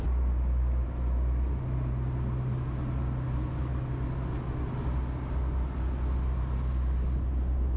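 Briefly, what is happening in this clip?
Twin boat engines running steadily under way, a deep low hum with a steady drone, over a rush of wind and water.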